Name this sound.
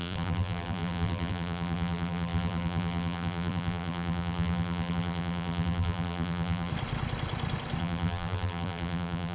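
sawmill engine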